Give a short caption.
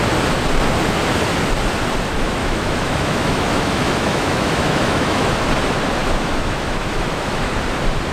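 Ocean surf crashing against the rocks at the foot of sea cliffs, a steady roar, mixed with wind gusting across the microphone.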